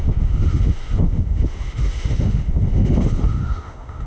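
Wind buffeting the microphone in gusts over open, choppy water, with small waves lapping against the drifting boat. It eases near the end.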